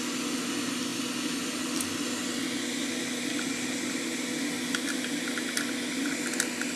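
Small fan running with a steady hum and an even airy hiss, joined by a few faint light ticks from about four and a half seconds in.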